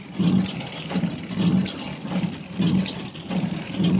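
Flow-wrap packaging machine running in a steady cycle: a hum that swells and a click about every two-thirds of a second, one pulse for each pack wrapped and sealed.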